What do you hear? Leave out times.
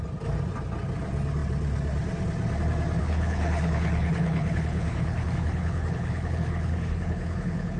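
Jeep engine running under load on an off-road track.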